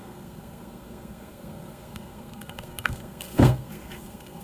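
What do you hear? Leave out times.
Handling noise from a restored spike hammer being turned over in the hand.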